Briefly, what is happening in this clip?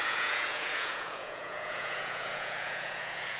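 Jakadofsky Pro 5000 model gas turbine and rotor of a 2.5 m scale RC Bell 412 helicopter in flight: a steady high turbine whine under rotor noise.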